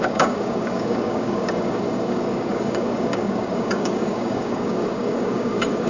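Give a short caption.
A few faint, scattered clicks and taps of small metal parts being handled: wheelsets being fitted into a model locomotive's die-cast frame.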